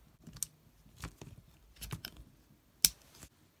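Small metallic clicks from a North American Arms Mini Master .22 Magnum pocket revolver being reassembled, its cylinder pin pushed back into the cylinder, with a sharper, louder click about three seconds in.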